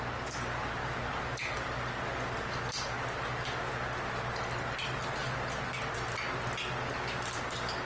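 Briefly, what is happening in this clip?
Close-up eating sounds: chewing and wet mouth smacks as crispy fried croaker fish is pulled apart and eaten.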